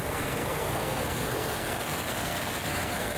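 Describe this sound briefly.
Busy city street traffic: a city bus pulling away from its stop and cars passing, a steady, dense din of vehicles.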